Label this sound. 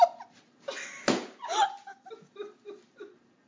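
balloon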